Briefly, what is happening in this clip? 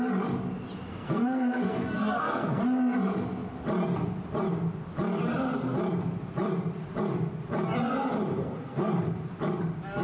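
Male lion roaring a full bout.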